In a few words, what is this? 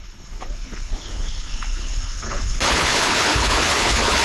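stream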